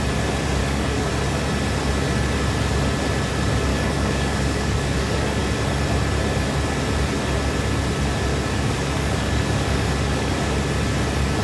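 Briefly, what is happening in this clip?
Helicopter in flight heard from inside the cabin: a loud, steady, low drone of engine and rotor, with a thin steady whine above it.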